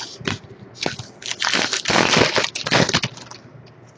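Foil trading-card pack wrapper crinkling and tearing as it is opened by hand. There is a sharp crackle about half a second in, then a run of loud crinkling, loudest around two seconds in.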